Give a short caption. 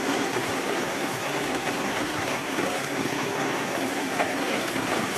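Steady rain falling on wet ground and surfaces: an even hiss scattered with small drop ticks.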